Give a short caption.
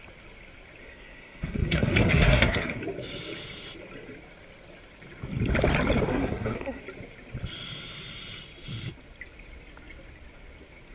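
Scuba diver's exhaled breath through the regulator underwater.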